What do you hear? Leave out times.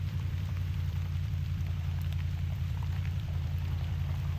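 Steady low engine and road drone heard inside a moving vehicle, with faint scattered ticks over it.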